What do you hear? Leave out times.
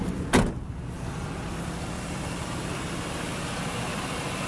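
Ford F-250 Super Duty pickup engine idling steadily.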